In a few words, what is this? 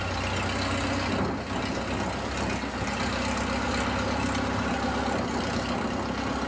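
tractor engine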